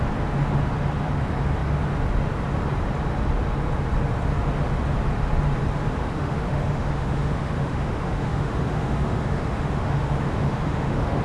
A recording from within Michael Heizer's monumental earthwork 'Levitated Mass' at LACMA.